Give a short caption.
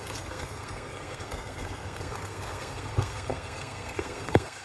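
Large prawns frying in a pan, a steady sizzle.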